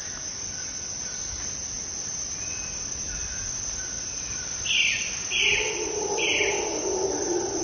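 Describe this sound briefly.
Rainforest ambience: steady high-pitched insect trilling with scattered short bird chirps.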